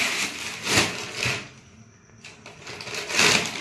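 Rustling and crinkling of shopping bags and plastic packaging as they are handled, in several short bursts with a brief lull about two seconds in.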